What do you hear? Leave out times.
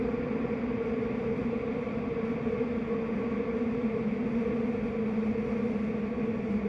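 Hanzomon Line subway train running through a tunnel, heard from inside the front car.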